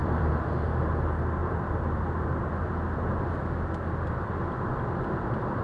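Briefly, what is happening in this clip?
Steady road and engine noise inside a Volkswagen Scirocco cruising at motorway speed.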